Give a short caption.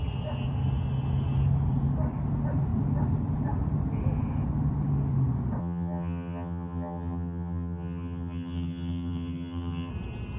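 Outdoor insect chorus: a steady high-pitched shrill.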